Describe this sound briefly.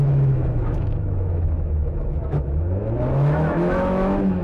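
Škoda 105 rally car's rear-mounted four-cylinder engine heard from inside the cabin, revving hard through the gears on a slalom run.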